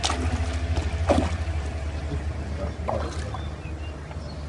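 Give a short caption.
A few short splashes on the water surface.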